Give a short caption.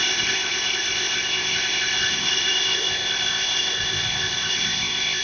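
Stationary bike trainers spinning under hard, fast pedalling, giving a steady high-pitched whine.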